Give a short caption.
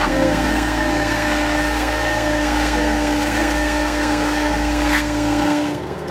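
Carpet extractor running steadily as its wand is drawn over wet car carpet.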